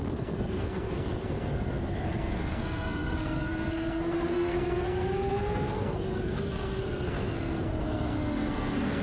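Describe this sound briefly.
Honda CBR600 racing motorcycle's inline-four engine at high revs, its pitch rising under acceleration and dropping off under braking and shifts, again and again as it laps the track.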